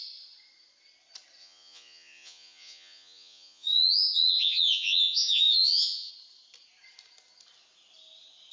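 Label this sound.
magpie-robin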